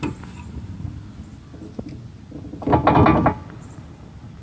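Hand handling steel recovery hardware: light clicks and knocks against the steel bumper and the receiver-hitch shackle mount, with one louder half-second clunk-and-rattle about three seconds in.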